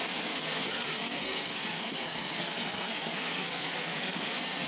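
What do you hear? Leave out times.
Horizontal band sawmill running and sawing through a large log: a steady, high-pitched whine over a broad rushing noise.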